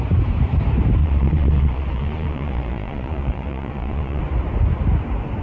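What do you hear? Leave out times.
Wind buffeting the microphone.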